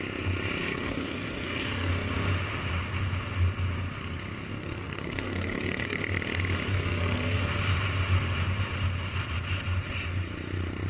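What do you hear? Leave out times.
KTM 690 single-cylinder motorcycle engine running under way, its pitch rising and falling several times as the throttle is rolled on and off.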